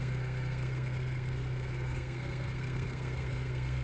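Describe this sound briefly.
E-bike mid-drive motor humming steadily under way.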